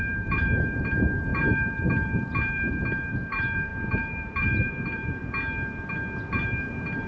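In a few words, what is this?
crossing bell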